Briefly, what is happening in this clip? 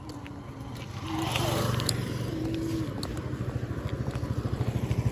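A motor vehicle's engine on the road.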